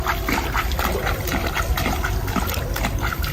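Rice seedlings being pushed by hand into the mud of a flooded paddy: quiet, irregular small splashes and wet squelches of water and mud.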